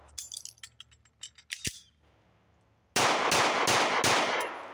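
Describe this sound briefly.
A shot-timer beep.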